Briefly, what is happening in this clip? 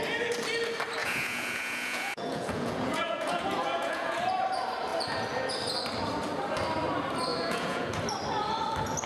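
Spectators talking in an echoing school gym, with a basketball bouncing on the hardwood court.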